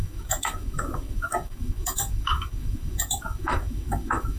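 Computer mouse buttons and keyboard keys clicking in an irregular run, a few clicks a second, over a faint low hum.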